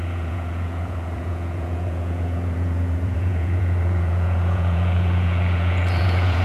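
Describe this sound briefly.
1981 Cessna 172P Skyhawk's four-cylinder Lycoming engine and propeller at full takeoff power, growing louder as the plane rolls and lifts off.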